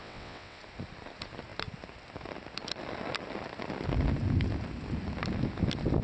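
Rain falling steadily, with scattered individual drops ticking sharply. About three and a half seconds in, a louder low rumble sets in and builds toward the end.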